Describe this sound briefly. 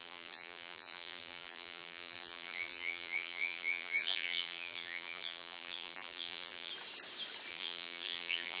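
Coppery-headed emerald hummingbird calling.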